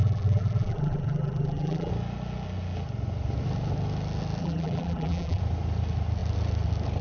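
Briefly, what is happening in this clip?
Can-Am motorcycle's engine running under way, a steady low rumble.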